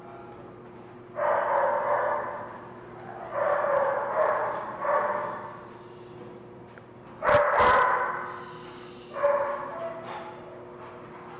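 Two dogs play-fighting, barking in four loud bursts of about a second each, over a steady low hum.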